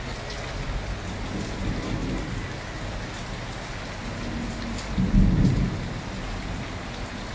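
Thunderstorm: steady rain falling, with thunder rumbling low and swelling to its loudest peal about five seconds in.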